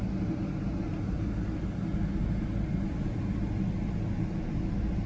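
Steady cabin rumble of a Boeing 777-300 taxiing, with a low engine hum running under it.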